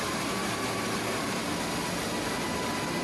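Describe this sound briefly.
Tractor engine running steadily while a Western SF18HS grain trailer's body is raised on its hydraulic ram, with dry barley, about 14% moisture, pouring off the tipped body as a steady rushing hiss.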